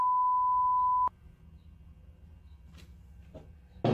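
A steady 1 kHz test-tone beep of the kind played with colour bars, cutting off sharply about a second in. Near the end comes a short, loud rub of a gloved hand moving metal parts across a wooden bench top.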